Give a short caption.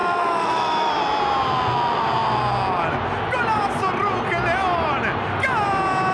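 A Spanish-language football radio commentator's drawn-out goal cry, "goool".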